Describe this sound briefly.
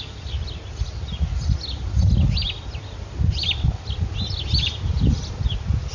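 Small birds chirping in short, repeated notes, with irregular low rumbles on the microphone.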